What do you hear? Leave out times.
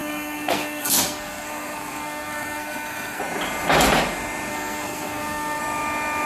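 Hydraulic tube end-forming machine running with a steady hum while a stainless exhaust tube is reduced on it.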